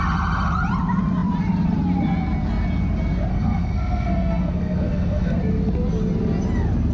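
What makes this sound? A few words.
siren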